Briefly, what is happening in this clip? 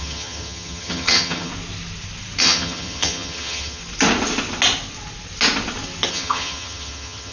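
A steel ladle stirs a chickpea and potato curry cooking in an iron kadai, breaking up the potato pieces. The curry sizzles softly throughout.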